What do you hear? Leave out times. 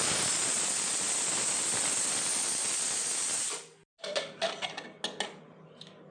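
Stovetop pressure cooker whistling as its weight lifts to vent built-up steam.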